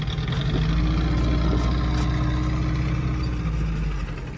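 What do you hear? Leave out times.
A 1951 Morris Minor's four-cylinder engine running steadily, mostly at idle.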